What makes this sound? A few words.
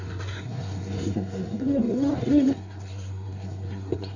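humming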